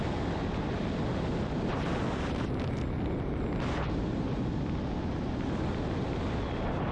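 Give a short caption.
Wind rushing and buffeting over the camera microphone during a descent under an open parachute.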